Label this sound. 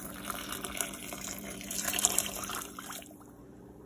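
water pouring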